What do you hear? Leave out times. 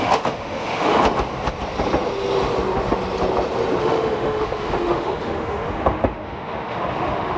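Chichibu Railway 1000 series (ex-JNR 101 series) electric train passing close by.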